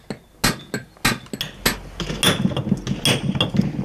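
Stonemason's round-headed hammer (massette) striking a steel chisel held against a stone block: about seven sharp metallic strikes in a steady rhythm, the later ones louder and leaving a short ringing note.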